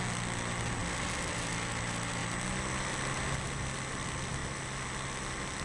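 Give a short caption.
Onboard recording of a radio-controlled Piper model plane's motor running steadily with a thin high whine.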